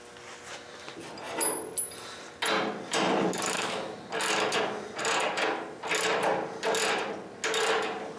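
Hand ratchet wrench with a socket being worked on a go-kart spindle bolt. After a few light clinks as the socket goes on, it ratchets in a steady run of strokes, about one every three-quarters of a second, from about three seconds in.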